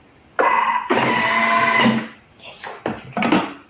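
A Thermomix food processor's motor whirring steadily for about a second and a half after a short silence, then a few sharp clicks as its lid is unlocked and lifted off the mixing bowl.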